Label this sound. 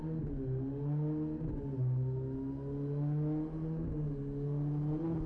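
motorcycle engine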